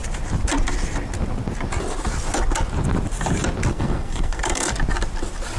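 Fish tape being fed down PVC electrical conduit: scattered clicks and scrapes of the tape against the conduit, with a longer scrape about four and a half seconds in, over a low steady rumble.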